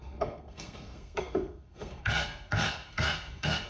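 Hand wire brush scrubbing corrosion off an antique key. A few scattered strokes come first, then from about two seconds in steady back-and-forth scraping strokes, about two a second.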